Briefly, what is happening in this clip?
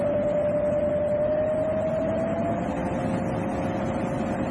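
Electric aircraft motor spinning on a test stand: a steady high whine of two tones over a broad rush.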